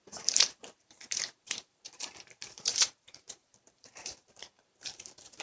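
Sticky peanut butter slime being squeezed and pulled apart between the fingers, making faint, irregular short clicks, the loudest about half a second in and about three seconds in.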